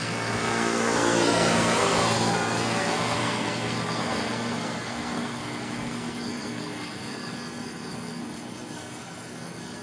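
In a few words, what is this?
vehicle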